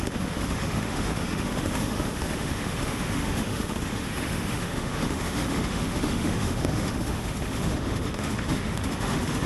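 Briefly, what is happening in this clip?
Wind rushing over the microphone and the rumble of a mountain bike descending fast on rough ground.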